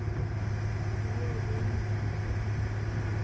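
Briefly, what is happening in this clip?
Diesel locomotive engine running while the train rolls along.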